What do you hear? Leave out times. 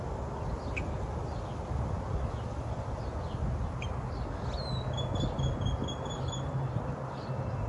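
Outdoor ambience.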